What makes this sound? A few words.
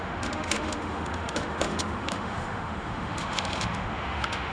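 marker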